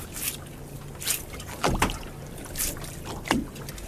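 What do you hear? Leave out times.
Wet lobster-pot rope being hauled up hand over hand over the side of a small boat.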